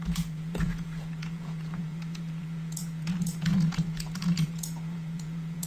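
Scattered clicks of a computer keyboard and mouse, a few separate presses rather than continuous typing, over a steady low hum.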